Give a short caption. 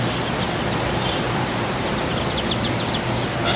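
Quail chicks peeping: high, thin notes in quick runs of short chirps, coming in several bursts.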